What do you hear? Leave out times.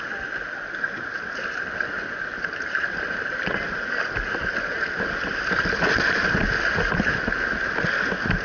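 River rapids rushing around a kayak, heard low at the waterline, with water splashing against the boat and several short knocks.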